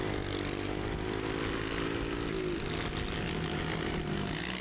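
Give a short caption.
Several small pit-bike engines running and revving, their pitch rising and falling as the riders throttle up and ease off.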